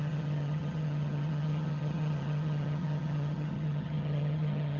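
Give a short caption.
Engine of a 2014 Terramite T9 backhoe loader running steadily while the backhoe boom and bucket are worked.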